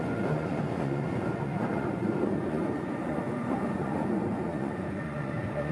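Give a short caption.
NS intercity trains hauled by TRAXX electric locomotives running along the platform tracks.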